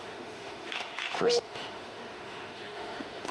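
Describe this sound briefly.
Table tennis ball being hit back and forth in rallies.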